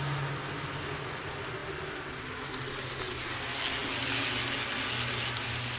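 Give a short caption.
Toy train running on a three-rail model railroad layout: a steady motor hum with a hiss of wheels on track.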